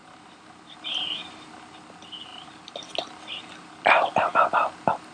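Whispering into an ear, close to the microphone: a brief hiss of whispered words about half a second in, then a louder run of short whispered syllables around three and a half to four and a half seconds in.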